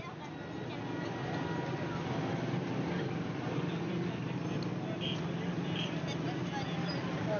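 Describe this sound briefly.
Steady street traffic and motor noise, with voices in the background.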